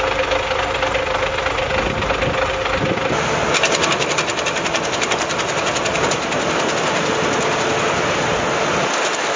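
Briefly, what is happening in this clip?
Tractor diesel engine running steadily, driving a rear-mounted branch-cutting machine.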